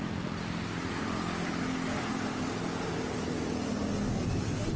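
Steady engine drone with a low hum, getting a little louder near the end.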